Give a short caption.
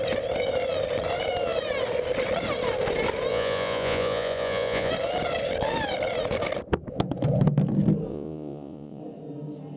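Air rushing through a pneumatic tube system blown by vacuum cleaners, heard from inside the travelling capsule.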